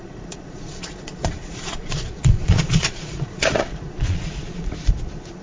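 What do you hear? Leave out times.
Trading cards and packs being handled on a table: scattered soft taps and knocks, a few of them sharper.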